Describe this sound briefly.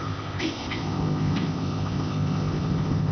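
A motor running steadily, a low hum with a constant whine over it, with a few scattered clicks.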